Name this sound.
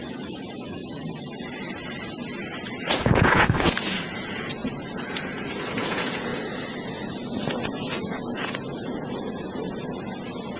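handling noise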